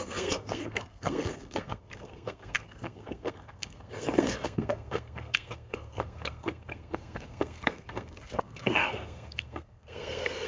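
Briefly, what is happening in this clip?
Close-miked eating sounds: a person chewing and biting a meal of rice and fried pork sausage eaten by hand, with many short clicks and several louder bursts of mouth noise along the way.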